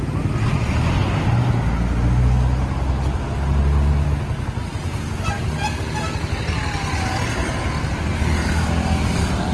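Street traffic: engines of passing vehicles, including motorcycles, running with a steady low rumble. A short pitched sweep, falling and then rising sharply, sounds at the very start.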